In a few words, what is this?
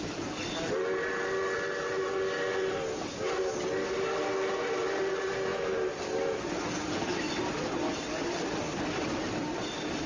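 steam locomotive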